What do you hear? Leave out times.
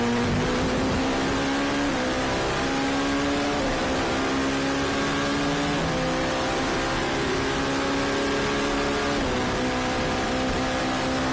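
Oreca LMP2 prototype's Gibson V8 engine heard from the cockpit at racing speed, its pitch stepping at each gear change.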